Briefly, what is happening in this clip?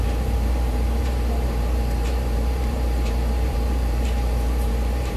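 A steady low hum, with a few faint clicks of small tools being handled.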